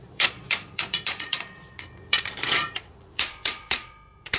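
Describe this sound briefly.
Chrome sockets and hand tools clinking.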